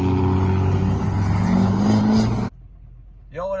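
Duramax turbo-diesel pickup engine revving hard on a drag strip, its pitch slowly climbing, then cut off abruptly about two and a half seconds in.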